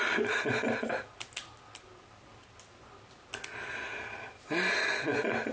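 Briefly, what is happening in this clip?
A man laughing in several loud bursts, with short quiet pauses between them.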